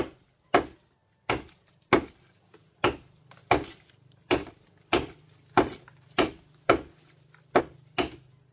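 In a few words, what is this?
chopping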